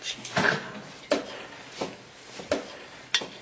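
Light handling sounds: a run of about five short knocks and clatters, spaced irregularly, as objects are set down and moved on a table.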